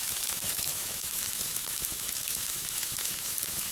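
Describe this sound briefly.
Chicken and pork sizzling on a wire grill grate over an open wood fire, with the fire crackling in frequent sharp clicks.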